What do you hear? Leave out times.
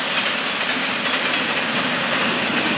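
Long Florida East Coast Railway double-stack intermodal freight train rolling past, its well cars passing steadily and without a break.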